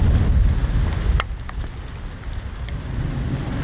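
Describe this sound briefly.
Summer thunderstorm: heavy rain pouring down while gusting wind churns through the trees, with a deep rumble that swells and eases.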